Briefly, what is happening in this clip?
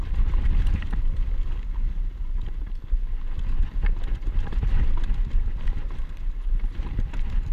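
Mountain bike riding down a dirt forest singletrack: a steady low rumble of wind on the camera microphone and tyres on the trail.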